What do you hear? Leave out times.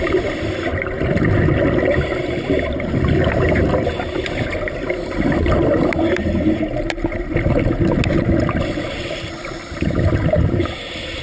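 Scuba diver breathing through a regulator underwater.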